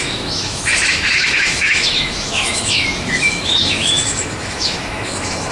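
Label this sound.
woodpecker nestling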